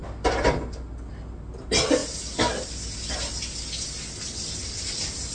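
Kitchen tap turned on about one and a half seconds in and left running in a steady hiss, with a few short, loud sounds over it, the loudest near the start of the water.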